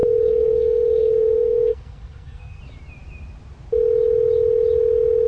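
Telephone ringback tone heard through a phone's earpiece: two steady rings of about two seconds with a two-second gap, the second cut short by a click as the call goes through to voicemail.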